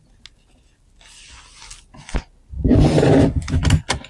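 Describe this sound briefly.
Hands working on a chainsaw's carburettor and air-intake parts: faint small clicks of plastic and metal parts being fitted.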